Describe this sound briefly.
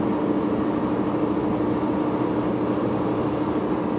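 Steady road and engine noise of a car driving on a highway, heard from inside the car, with a constant hum.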